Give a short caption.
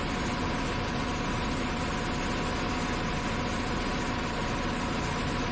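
Steady heavy engine drone of the tractor powering a grain cart's unloading auger while wheat pours into a semi grain trailer, even and unbroken throughout.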